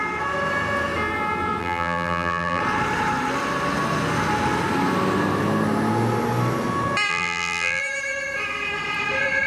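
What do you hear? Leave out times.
German two-tone sirens (Martinshorn) on responding fire service vehicles, alternating between a high and a low note. The first part has heavy engine and road noise under the siren.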